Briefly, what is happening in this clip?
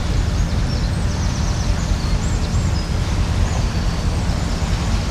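Steady low outdoor background rumble.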